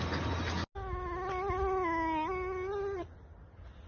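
A pet animal's whining call cut off short under a second in, then one long drawn-out wail held for about two seconds at a steady pitch. Its pitch steps up briefly past the middle before it stops.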